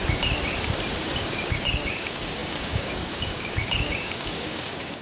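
Steady outdoor background hiss with a few short, faint bird chirps scattered through it; the sound cuts off suddenly near the end.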